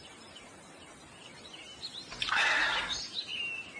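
Fast-flowing river water rushing steadily, with birds chirping. A loud, short, noisy burst about two and a half seconds in stands above it.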